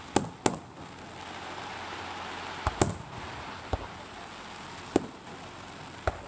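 Aerial firework shells bursting overhead: about nine sharp bangs at uneven intervals, some coming in quick pairs.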